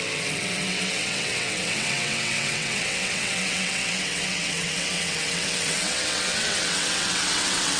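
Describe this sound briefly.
Supercharged engine of a Super Mod 2WD pulling truck running at a steady rev while hooked to the sled.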